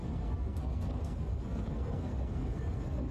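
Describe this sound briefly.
Nankai 6200-series electric train running in alongside the platform.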